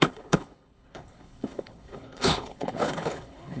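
Wire-mesh cage traps clicking and rattling as juvenile squirrels scramble from a colony trap into a cage trap. Two sharp clicks come just after the start, then irregular scraping and rattling, loudest about halfway through.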